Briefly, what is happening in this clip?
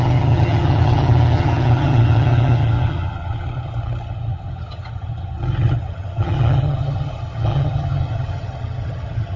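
New Holland tractor's diesel engine running hard while pulling a heavy disc harrow through ploughed soil.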